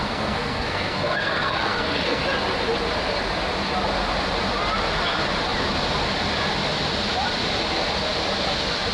Zolnierska, Szczecin, Poland
Students at entrance to school.
2 October